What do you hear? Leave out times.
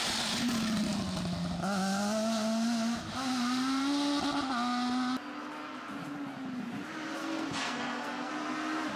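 Renault Clio S1600 rally car's high-revving 1.6-litre four-cylinder engine, its pitch climbing and dropping through gear changes and lifts as it takes bends at speed. The sound cuts abruptly several times between passes.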